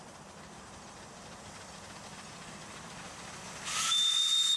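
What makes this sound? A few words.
steam train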